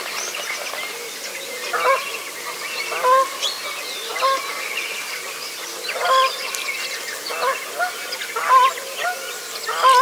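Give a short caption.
Canada and greylag geese honking.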